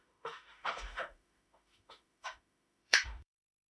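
A drywall sheet being hung on wooden wall studs: a quick run of short scrapes and knocks, a few light ticks, then a sharp click and a thump a little after three seconds in, after which the sound cuts out.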